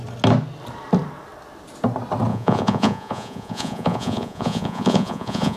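Plastic parts of a Sagan Life AquaBrick water filter knocking and rattling as the filter unit is fitted into the water-filled container. Three sharp knocks come in the first second or so, then about two seconds in a busy run of smaller clicks, knocks and scrapes.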